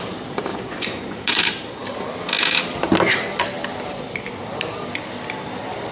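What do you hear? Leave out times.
Plastic parts of a small security camera clicking and rattling as it is handled and taken apart by hand: irregular sharp clicks, some in quick clusters of three or four.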